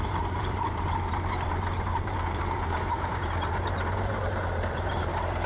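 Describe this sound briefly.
Komatsu bulldozer's diesel engine running steadily under load as the blade pushes dirt.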